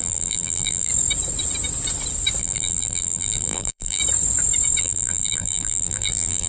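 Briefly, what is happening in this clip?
Insects trilling steadily in one continuous high-pitched tone.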